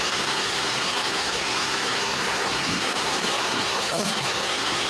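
Steady, even background hiss, with a faint short sound about four seconds in.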